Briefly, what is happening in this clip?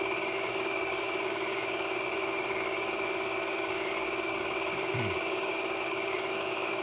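8mm film projector running: a steady mechanical whir with a constant hum and hiss.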